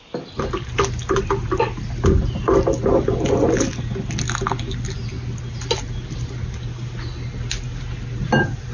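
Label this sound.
boiling water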